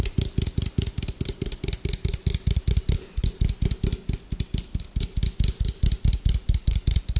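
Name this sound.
tapping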